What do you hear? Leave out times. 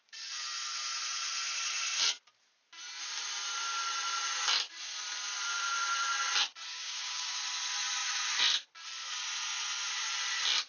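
Makita 18V cordless drill-driver driving wood screws into plywood one after another.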